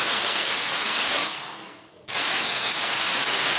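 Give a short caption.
Yokiji 120 paint sprayer's gun spraying paint onto a wall.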